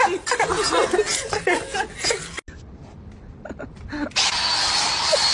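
Rapid, squeaky, laughter-like chattering for about the first two and a half seconds. After a short, nearly quiet gap with a few light ticks, an angle grinder starts running near the end with a steady high whine over a grinding hiss.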